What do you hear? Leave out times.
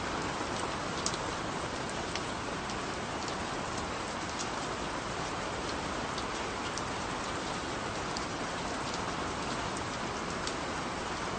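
Steady rain: an even hiss with scattered sharp ticks of drops.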